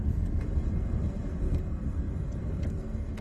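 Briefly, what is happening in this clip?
Inside the cab of a 4x4 pickup crawling over a rocky trail: a steady low rumble from the engine and tyres, with light rattles and clicks scattered through it as the truck jolts over the rocks.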